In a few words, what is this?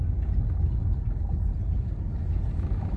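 car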